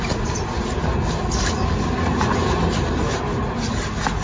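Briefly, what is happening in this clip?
Hands rubbing together, working in hand cream: a soft, steady rubbing.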